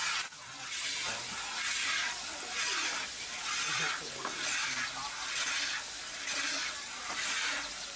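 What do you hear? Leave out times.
Hand-milking of a water buffalo.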